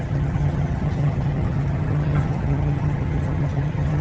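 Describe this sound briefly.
Marine engine running with a steady low rumble and a faint steady hum over it.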